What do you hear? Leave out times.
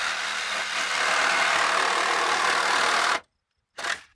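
Cordless DeWalt FlexVolt reciprocating saw with a wood-and-metal blade cutting through a Chevy Equinox's thick steel roof pillar.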